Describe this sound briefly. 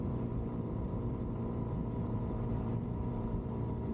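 Small motorcycle engine running at a steady cruising speed, its pitch holding even, with a constant low wind rumble on the microphone.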